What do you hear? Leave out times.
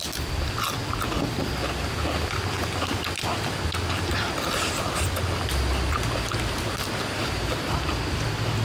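A person eating close to the microphone: crisp bites of raw cucumber and chewing of roasted chicken thigh, with irregular sharp crunches and mouth smacks.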